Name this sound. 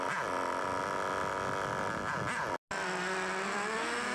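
nitro engine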